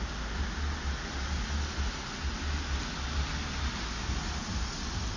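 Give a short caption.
Steady hiss of wet, sleety snow falling on a street and railings, with wind rumbling unevenly on the microphone.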